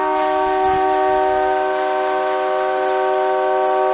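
Hockey arena goal horn blowing one long steady chord, signalling a goal.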